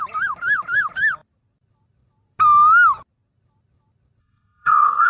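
Asian koel calling: a quick run of short whistled notes, each rising and falling, that stops about one and a half seconds in, then two single drawn-out calls, each holding a note, lifting and then dropping, about two seconds apart.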